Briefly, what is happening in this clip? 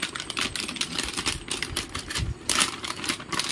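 Crinkling and rustling of a motherboard's plastic anti-static bag as it is handled and pulled open, with quick irregular crackles.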